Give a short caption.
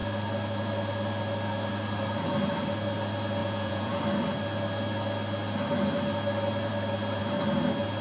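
Tormach PCNC 770 CNC mill's spindle running steadily while its cutter bores holes through a carbon fiber sheet into the sacrificial plate.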